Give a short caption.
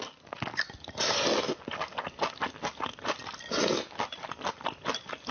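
Close-miked eating of wide flat noodles.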